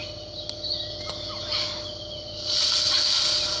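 Jungle ambience of insects and birds from a film soundtrack, with a steady faint hum and hiss underneath; a louder hissing swell comes about three seconds in.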